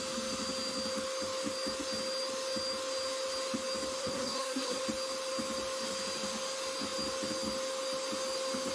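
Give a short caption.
Mandine electric hand mixer running steadily, its beaters whisking egg whites in a stainless steel bowl as hot sugar syrup goes in for an Italian meringue. The motor gives a steady whine throughout.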